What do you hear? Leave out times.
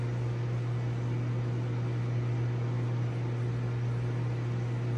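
Aquarium pump motor humming steadily, a low electrical hum over an even hiss of running water and equipment.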